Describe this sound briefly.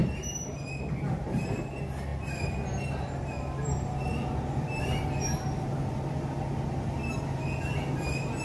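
SMRT C651 metro train heard from inside the car while running at speed on an elevated line: a steady rumble of wheels and running gear with a low hum, and short high wheel squeals scattered throughout.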